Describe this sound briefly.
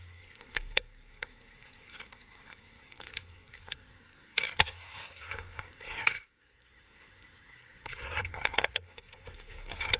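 Muffled clicks and knocks of a GoPro in its waterproof housing on a deep-water fishing rig, as the rig shifts underwater.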